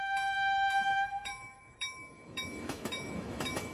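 Railroad crossing bell ringing with evenly spaced strikes while a train horn sounds one blast lasting nearly two seconds, followed by the rumble and clatter of a passing train.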